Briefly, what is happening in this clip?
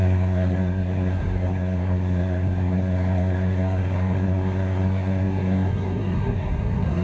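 Yamaha R6 sport bike's inline-four engine running under way at road speed.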